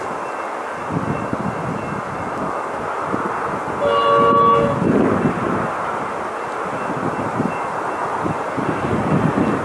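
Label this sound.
diesel train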